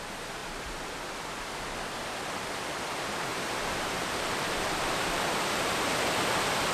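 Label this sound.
stream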